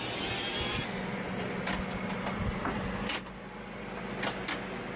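A small rotary tool's grinding wheel whines as it grinds burrs off a metal sewing-machine part, and stops about a second in. After that there is a steady low hum with several sharp clicks and taps, the loudest about three seconds in.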